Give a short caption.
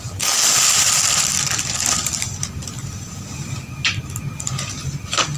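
Paper food wrapping crinkling and rustling as it is handled and unfolded, in several bouts with small clicks and crackles between.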